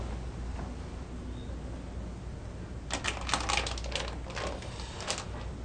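A plastic sweet packet crinkling faintly as it is picked up and handled: a run of small crackles about halfway through, after a few seconds of near silence.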